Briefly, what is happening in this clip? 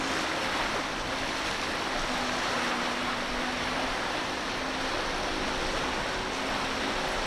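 Outboard motor running at speed on a center-console boat, a steady low hum under a loud, even rush of water spray and wind.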